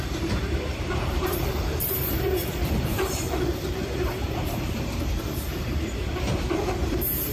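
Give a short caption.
Loaded grain hopper wagons rolling past close by.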